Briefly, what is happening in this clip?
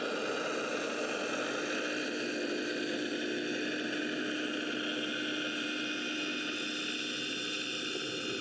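Vortex Tornado 4-inch venturi dredge running, heard underwater: a loud, steady engine-and-pump drone with a constant hum and a hiss of rushing water.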